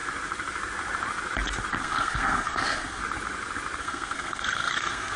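ATV engine idling steadily, with a few sharp knocks about one and a half seconds in.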